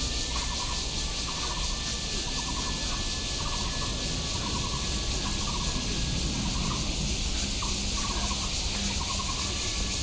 Many elderly people doing exercise in the park, Bird calls, Cicadas cry
Da’an District, 台北聯絡線, 17 July 2015